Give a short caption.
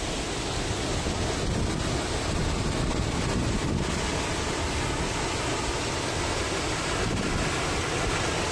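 Steady, loud rushing of the Krimml Waterfalls, a large mountain waterfall crashing onto rock.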